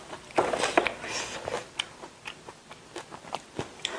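Close-miked eating: biting and chewing, heard as a run of sharp mouth clicks and brief bursts of noise.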